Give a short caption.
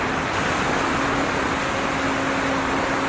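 Wind rushing past the onboard camera of an E-flite P-47 radio-control plane, with its electric motor and propeller humming underneath.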